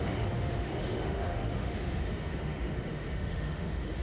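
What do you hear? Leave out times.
New York City subway train running past the platform, its noise steadily fading as it pulls away.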